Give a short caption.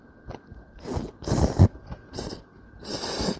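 Close-miked slurping of jjamppong noodles with chewing in between: a series of short, loud slurps.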